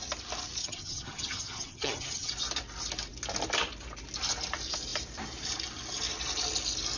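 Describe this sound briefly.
Fish sauce pouring in a steady stream from plastic bottles into a pot that already holds liquid, splashing as it fills, with a few short knocks from handling the bottles.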